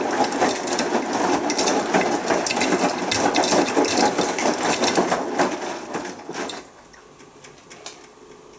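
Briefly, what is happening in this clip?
Beko WMB81445L front-loading washing machine tumbling a wet load of clothes, its drum motor running and the water sloshing.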